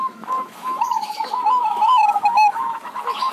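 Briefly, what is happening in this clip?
Zebra doves (perkutut) cooing and answering each other.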